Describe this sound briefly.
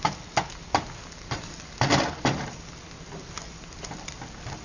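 Eggs and spinach sizzling in a frying pan.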